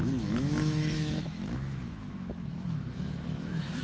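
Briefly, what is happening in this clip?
Motocross dirt bike engines revving over and over, their pitch rising and falling as the bikes ride through loose sand.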